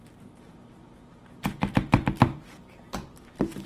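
Utensil knocking against a bowl while mashed potatoes are scooped out for a piping bag: a quick run of about six knocks about one and a half seconds in, then two more near the end.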